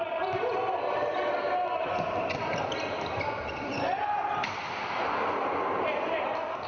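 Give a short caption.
Handball match in a sports hall: many voices shouting and cheering, with a few sharp thuds of the ball bouncing and striking during play.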